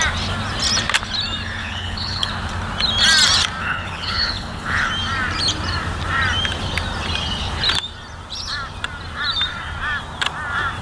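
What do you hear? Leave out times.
Birds chirping and crows cawing in open country, with a few sharp clicks as the rifle is readied.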